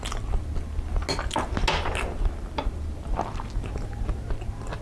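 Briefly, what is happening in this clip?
Close-up sounds of eating by hand: wet chewing and mouth sounds.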